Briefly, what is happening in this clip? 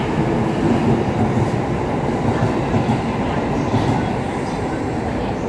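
Electric train running through a station: a steady rumble of wheels and motors.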